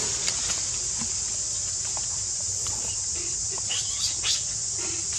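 Steady, high-pitched drone of an insect chorus, with a few brief faint chirps about four seconds in.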